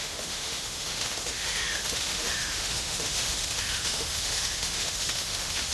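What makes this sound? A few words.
ambience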